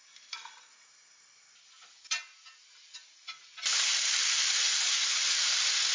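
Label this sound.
frying pan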